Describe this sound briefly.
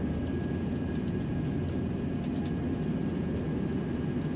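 Cabin noise of an Embraer 145 regional jet in flight, heard beside its rear-mounted Rolls-Royce AE 3007 turbofan: a loud, steady, even low rumble of engine and airflow with a faint high whine held on top.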